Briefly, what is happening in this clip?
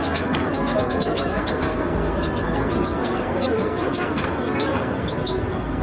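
European goldfinches twittering faintly.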